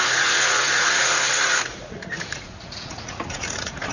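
Cordless right-angle ratchet running steadily for about two seconds as it spins a nut down on a mounting bolt, then stopping; light clicks of tool handling follow. The nut is only being snugged to take out play, not fully tightened.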